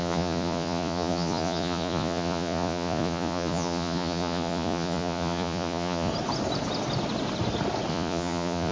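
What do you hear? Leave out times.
Steady outdoor rushing noise.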